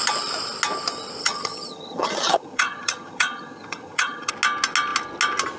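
Piezo igniter of a portable butane canister stove clicking again and again in quick, irregular runs, each snap with a short metallic ring. The burner does not light: the piezoelectric start has failed.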